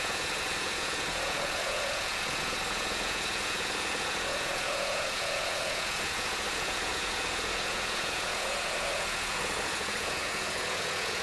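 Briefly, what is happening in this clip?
Makita JR3050T corded reciprocating saw running steadily under load, its Bosch S 1542 K wood blade cutting through a thick timber beam.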